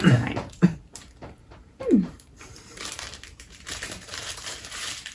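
Plastic snack wrapper crinkling as a chocolate-coated madeleine is unwrapped by hand, a faint rustle through the second half.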